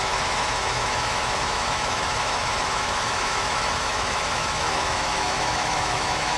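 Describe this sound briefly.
Movie projector running with a steady mechanical clatter and hum.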